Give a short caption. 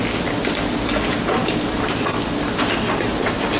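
A person chewing a mouthful of roasted lemon-pepper chicken sandwich: faint, irregular wet clicks and smacks of the mouth.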